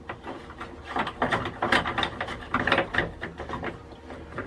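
Irregular scraping and clicking as the clear plastic bowl and its stainless steel heat shield are pushed up and turned by hand onto a Racor 500-series diesel fuel filter.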